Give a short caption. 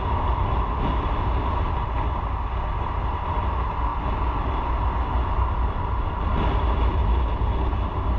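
Motorcycle riding at speed: loud, steady wind rumble on the microphone, with engine and road noise running under it.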